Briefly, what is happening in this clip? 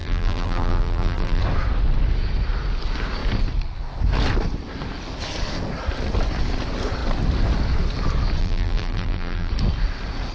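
Wind buffeting an action camera's microphone over the rolling and rattling of a Yeti SB150 mountain bike's tyres and frame on a rough dirt trail.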